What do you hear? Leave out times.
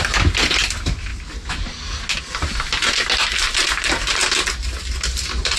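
Plastic packet of cheese being crinkled and pulled open by hand: a rapid, irregular run of small crackles.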